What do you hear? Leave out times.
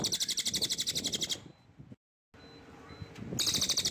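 Crested jay (cililin) giving its loud, tight rolling rattle.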